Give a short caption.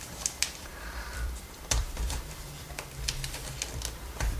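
Origami paper being folded and creased by hand: faint, irregular crinkles, clicks and scrapes as the corners of a thick, many-layered square are pressed flat, with occasional soft thumps against the table.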